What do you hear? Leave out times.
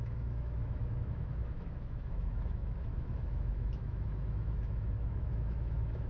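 Lorry engine and road noise heard from inside the cab while driving slowly: a steady low drone with a few light clicks and rattles.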